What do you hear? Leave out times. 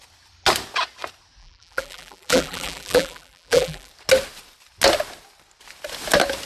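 Machete chopping the side branches off a felled green bamboo culm.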